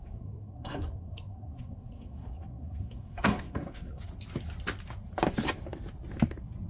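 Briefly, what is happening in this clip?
Aerosol carburetor cleaner sprayed through a straw into a portable generator's carburetor with the float bowl removed, flushing gunk out of a dirty carb.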